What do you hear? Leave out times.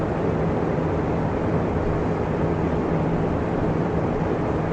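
Steady low rumbling noise with a faint hum in it, unchanging throughout.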